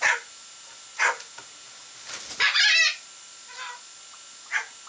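Pet corella giving a run of short bark-like calls, mimicking a dog: five brief yaps about a second apart, the one around the middle longer, loudest and wavering in pitch, one a little later faint.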